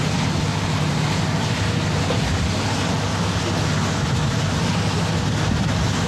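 Steady rushing wind-and-water noise at the waterside, with a low engine hum from the moored boat underneath and a few soft knocks near the end.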